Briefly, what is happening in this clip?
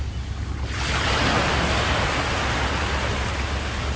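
Wind buffeting the microphone with a steady low rumble.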